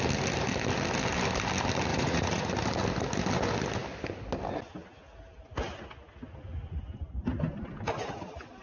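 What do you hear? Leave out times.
Consumer fireworks going off.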